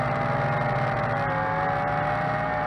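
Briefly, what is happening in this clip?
Tarantula X6 hexacopter's six motors and propellers whining in flight, picked up by a camera mounted on the drone.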